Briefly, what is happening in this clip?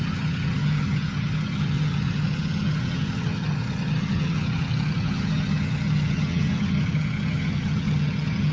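MV Agusta Brutale 800 RR's inline three-cylinder engine on an MV Agusta Corse Trio titanium exhaust, idling steadily.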